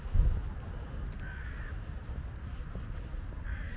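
A crow cawing twice, once about one and a half seconds in and again near the end, over a steady low rumble. A short thump just under half a second in is the loudest sound.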